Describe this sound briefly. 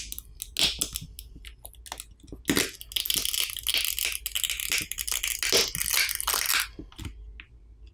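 Battery adhesive and its plastic pull pouch under a Nothing Phone 2a's battery crackling and tearing as the battery is pried up by hand. Scattered small clicks and crinkles.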